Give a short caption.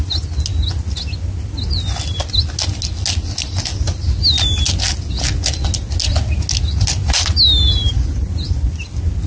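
Short, falling high peeps repeated throughout.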